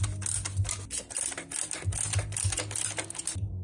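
Ratcheting screwdriver clicking in quick, irregular runs as it backs out the Torx T25 screws holding the PCV valve. The clicking stops about three and a half seconds in.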